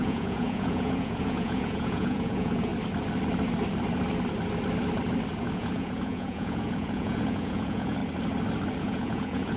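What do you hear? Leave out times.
Drag-race Mustang's engine revving high during a burnout, its pitch climbing and falling.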